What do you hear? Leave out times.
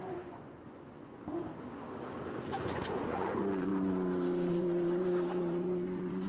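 Third-generation Ford GT's twin-turbocharged 3.5-litre V6 running through its exhaust, the engine note dipping and climbing.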